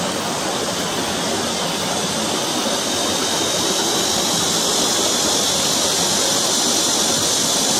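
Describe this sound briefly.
Shallow mountain stream rushing over rocks in a riffle, a steady rushing noise.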